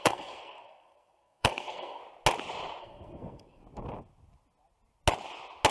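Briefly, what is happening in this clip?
Handgun fired at steel plate targets: a couple of faint clicks.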